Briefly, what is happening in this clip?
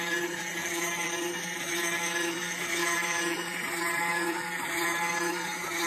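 CNC router spindle running steadily while a small round-nose bit carves a walnut relief, a constant motor hum with a slight regular swell.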